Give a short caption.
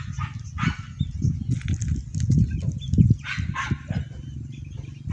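Domestic chickens clucking near the microphone.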